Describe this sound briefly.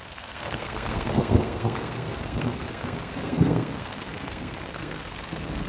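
Steady rain falling on a lake and its shore, an even hiss throughout.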